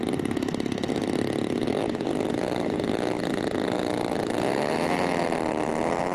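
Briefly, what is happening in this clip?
The two propeller engines of a small twin-engine unmanned aircraft running together, their pitch wandering up and down as the throttle changes during taxiing.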